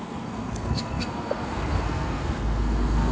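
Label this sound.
lorikeet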